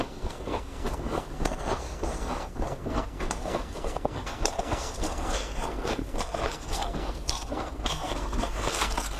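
Close-miked crunching of soft white ice, in a dense run of quick crackly crunches as it is chewed, with a metal spoon scraping into the ice block.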